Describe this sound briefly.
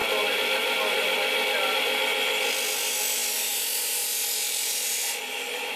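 Electric bench grinder running with a steady whine while a hand-forged steel knife blade is held against its wheel, the grinding hiss coming in two stretches.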